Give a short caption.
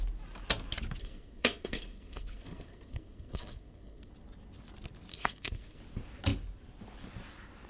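Plastic trading-card pack wrapper being handled and torn open: faint, irregular sharp crackles and crinkles.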